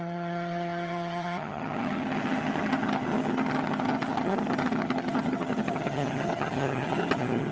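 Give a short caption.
A hillclimb race car's engine at high revs.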